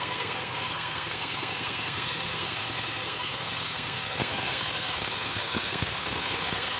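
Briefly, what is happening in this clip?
Engine-driven bandsaw sawmill running steadily, with a high whine and the rattle of its drive and feed mechanism.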